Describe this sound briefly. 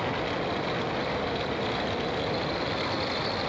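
A car being driven: steady engine and road noise with a faint high whine.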